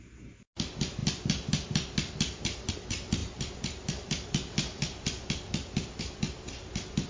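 French bulldog's hind foot thumping rapidly on a hard floor, about five taps a second, in a scratch reflex set off by having its chin scratched. It starts suddenly about half a second in, after near silence.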